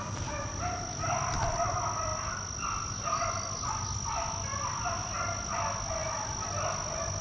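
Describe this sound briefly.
A pack of beagles baying in the distance, many short overlapping yelps running on without a break, as the hounds run a rabbit's trail. A thin, steady, high insect buzz comes and goes over them.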